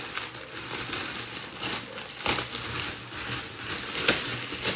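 Clear plastic bag crinkling and crackling irregularly as it is handled and pulled open to unwrap a handbag.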